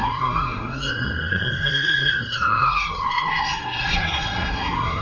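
Emergency vehicle siren wailing, its pitch rising slowly for about two seconds, falling for about two, then climbing again near the end, over a steady rumble of gale wind on the microphone.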